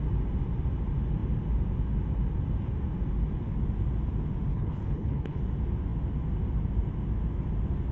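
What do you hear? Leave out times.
Steady cabin noise of a Boeing 737-900ER on its landing approach, heard inside the cabin beside the wing: CFM56-7B engine and airflow noise, mostly a deep unbroken rumble with a faint, thin, steady whine above it.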